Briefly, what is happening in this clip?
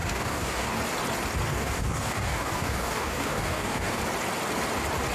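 Thunderstorm: steady rain hiss.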